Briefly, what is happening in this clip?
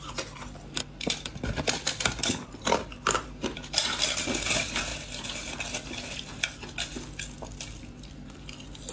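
Thin shards of clear ice being crunched and chewed.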